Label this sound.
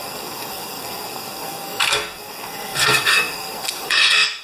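metal tool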